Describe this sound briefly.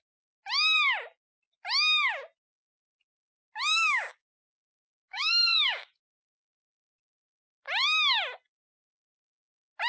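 A kitten meowing over and over, calling for its mother.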